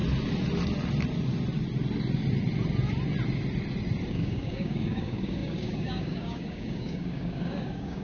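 Steady background din with indistinct voices in it.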